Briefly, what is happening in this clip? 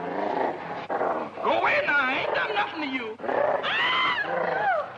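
A film gorilla roaring and growling over and over in short loud bursts during a fight.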